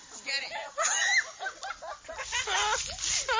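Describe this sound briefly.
Children shrieking and squealing in high-pitched voices without words.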